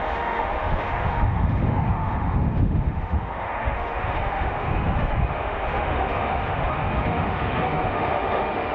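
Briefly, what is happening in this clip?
Four-engine Airbus A380 airliner at takeoff thrust, rolling down the runway and climbing out overhead: loud, steady jet engine noise with a deep rumble.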